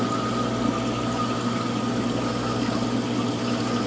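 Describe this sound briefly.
Aquarium pump humming steadily under the even rush and trickle of circulating water, with a faint regular pulsing in the background.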